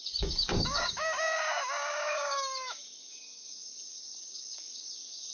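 A rooster crowing once, a cock-a-doodle-doo lasting about two seconds, just after a low thud. A few high bird chirps come at the start, over a steady high hiss.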